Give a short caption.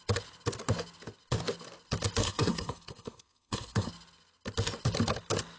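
Computer keyboard typing: keystrokes in several short runs with brief pauses between them.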